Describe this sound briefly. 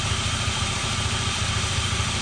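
Sawmill machinery running steadily with no change in speed or load: a constant low hum with a steady high whine.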